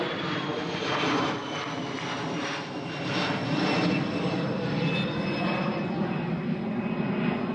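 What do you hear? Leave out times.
An aircraft passing low overhead.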